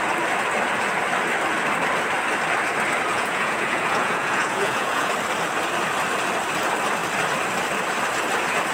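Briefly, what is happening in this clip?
Heavy rain pouring steadily, an even rushing noise with no let-up.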